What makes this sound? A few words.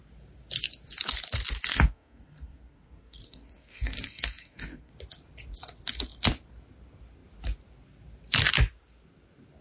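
sealing wax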